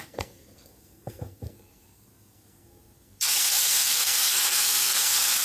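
A few light knocks and clicks as the blender jar is handled. Then, about three seconds in, blended turmeric spice paste poured into hot oil in a wok starts sizzling suddenly and loudly, a steady frying hiss.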